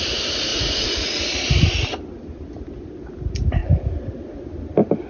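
A vape box mod drawn on: a steady hiss of air and vapour through the firing atomizer for about two seconds, which stops abruptly, then a faint breathy exhale of vapour.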